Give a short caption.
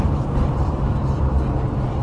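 Turbocharged Detroit Diesel engine of an old bus running while driving along a road, heard from inside the cab as a steady low drone with road noise.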